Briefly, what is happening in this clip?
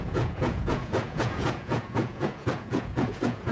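SY-class 2-8-2 steam locomotive working hard with rapid, regular exhaust chuffs.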